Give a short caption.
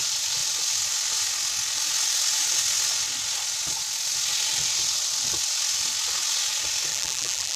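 Masala and okra sizzling as they fry in a nonstick kadai, stirred and scraped with a wooden spatula.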